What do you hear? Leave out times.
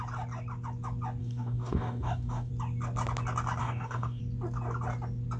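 Red squirrels gnawing and crunching peanuts and sunflower seeds: a faint run of rapid small clicks and crackles.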